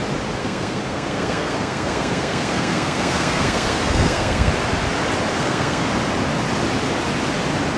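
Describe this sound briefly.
Heavy ocean surf breaking on a pebble beach below, a steady rushing wash of waves. Wind buffets the microphone now and then with brief low rumbles.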